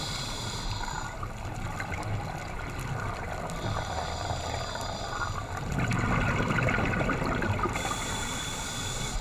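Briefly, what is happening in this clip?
Scuba breathing underwater, picked up through the camera.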